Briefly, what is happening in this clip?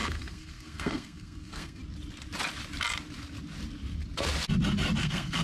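Hand saw cutting wood in steady, quick back-and-forth strokes.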